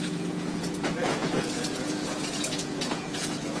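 Ice cubes being scooped and dropped into a glass: a run of sharp, irregular clinks and clatters over a steady low hum.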